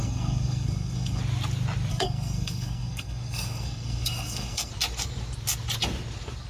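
A boat's engine running with a steady low hum, with scattered light clicks and clinks of chopsticks and bowls.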